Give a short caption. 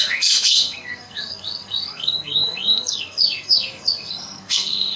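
Javan myna calling loudly: bursts of rapid, harsh chattering notes alternating with runs of short whistled notes that slide in pitch, with brief pauses between phrases.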